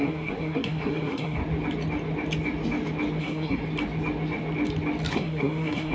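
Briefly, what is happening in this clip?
A steady mechanical hum with a fast, even pulse, under scattered soft clicks and squishes of someone eating rice and curry by hand from a steel plate.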